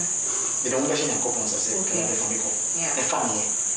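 A steady, unbroken high-pitched shrill whine or trill that runs on under a man's speech.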